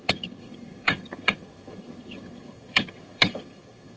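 Hard pieces clicking and tapping as a hand sorts through charcoal and ash on a stone hearth: about five sharp, separate clicks at uneven intervals.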